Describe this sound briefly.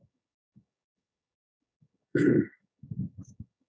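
A few faint mouse clicks.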